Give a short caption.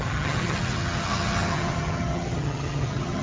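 36 hp Pro-Drive mud motor running steadily, pushing the boat through shallow marsh water.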